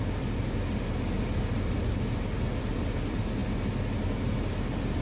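Car idling, heard from inside the cabin: a steady low rumble under an even hiss.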